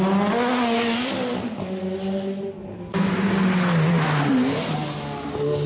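Ferrari F430's V8 engine revving hard as the car drives past, its pitch rising and falling with the throttle. The sound breaks off about three seconds in and the engine note cuts straight back in, loud.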